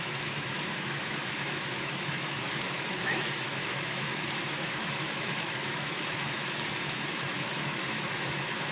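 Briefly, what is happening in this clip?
PicoSure picosecond laser firing on tattoo ink: runs of quick, faint snapping ticks from the pulses, over a steady fan hum.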